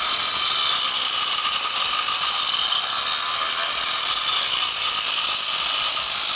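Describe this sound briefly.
Angle grinder with a cutting disc grinding into a block of soft stone under load during rough shaping.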